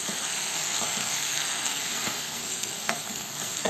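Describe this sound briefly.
Vegetables sizzling steadily in hot oil in a wok as a wooden spatula stirs and tosses them.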